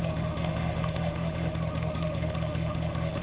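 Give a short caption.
A 1967 Buick Riviera's 430 cubic-inch V8, heard at the tailpipe, starts on a flooded carburetor.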